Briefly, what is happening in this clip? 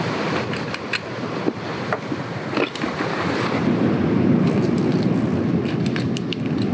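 Camping gear being handled: scattered clicks, rattles and scrapes.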